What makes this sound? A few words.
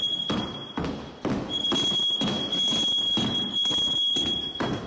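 smoke alarm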